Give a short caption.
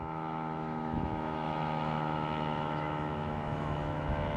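Federal Signal STL-10A single-tone chopper siren sounding its Attack test signal: a loud, steady siren tone with a stack of overtones.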